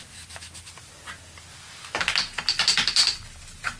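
A quick flurry of light clicks and taps lasting about a second, a little past the middle.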